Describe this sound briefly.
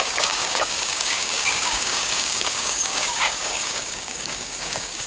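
Rustling and crackling of grass and leaves underfoot as someone walks through vegetation, with scattered sharp crackles and a steady high whine running through most of it.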